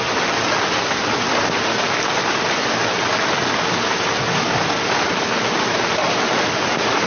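Steady rain falling during a thunderstorm, with a few louder drops ticking now and then.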